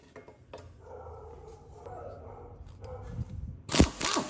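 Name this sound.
power screwdriver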